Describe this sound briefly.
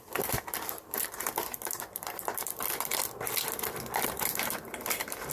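Packaging wrap being handled and crinkled.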